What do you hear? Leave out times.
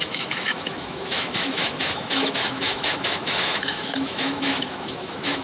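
Fingers scraping and raking through wet gravel and mud, small stones clicking and clattering in irregular clusters. A steady high insect drone runs underneath.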